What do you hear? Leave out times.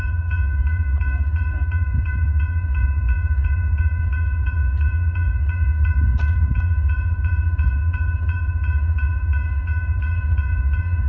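Railroad grade-crossing bell ringing steadily while an approaching diesel locomotive sounds its horn.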